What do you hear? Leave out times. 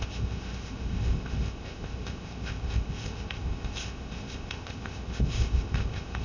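White chalk writing on a blackboard.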